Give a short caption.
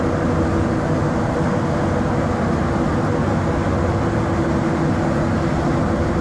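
Montreal Metro AZUR rubber-tyred train running between stations, heard from inside the car: a steady rumble of tyres on the track with several humming motor tones.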